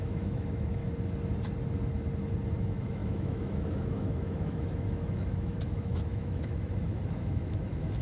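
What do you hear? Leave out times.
Steady rumble of a jet airliner's engines and rushing air heard inside the cabin during the descent.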